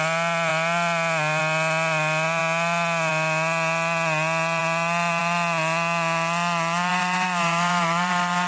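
Stihl MS 194 T two-stroke top-handle chainsaw, fitted with a 1/4-inch pitch chain and sprocket, held at full throttle under load as it cuts steadily down through a hickory round. The engine note holds nearly steady with slight dips as the chain bites.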